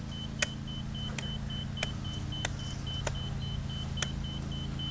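Laser level receiver on a grade rod beeping fast at one steady high pitch, its signal that the bar is not yet on grade, over a steady low machine hum. Light sharp taps come about every two-thirds of a second.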